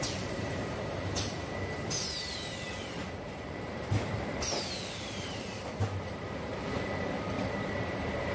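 Bottling-plant packing machinery running: a steady mechanical hum with a constant high whine, broken by about six sharp clacks. Two of the clacks, near two and near four and a half seconds in, are each followed by a whistle-like tone falling over about a second.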